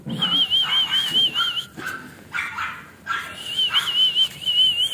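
Pug puppies whimpering and yipping, with a high warbling whistle that wavers quickly up and down in two long stretches.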